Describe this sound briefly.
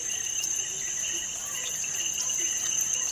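Continuous insect chirping, like crickets, with rapid even pulsing and a steady high tone above it.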